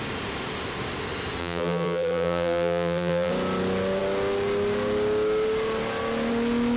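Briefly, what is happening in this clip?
Nissan G35's 3.5-litre V6 making a full-throttle pull on a chassis dyno.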